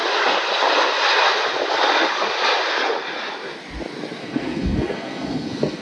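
Airbus A330 airliner's jet engines roaring at takeoff power as it climbs out. About three seconds in, the roar gives way to a quieter steady hiss with low gusts of wind buffeting the microphone.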